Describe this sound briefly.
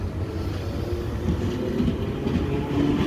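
V set double-deck electric train running past the platform: a steady rumble of wheels on rail.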